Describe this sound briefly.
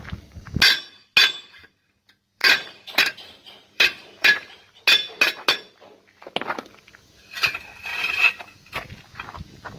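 Small hammer striking a steel dust shield from a ZIL truck's wheel hub against an anvil to straighten it: about a dozen sharp metallic clinks in irregular bursts.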